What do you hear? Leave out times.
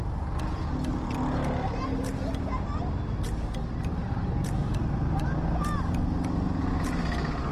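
Steady wind rush and engine rumble of a motorcycle riding in traffic, buffeting the microphone. Short voices call out a few times.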